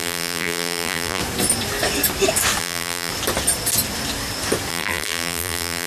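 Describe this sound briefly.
Scattered light clinks and taps of steel plates and cooking utensils.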